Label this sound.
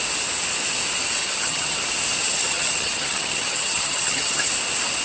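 cicada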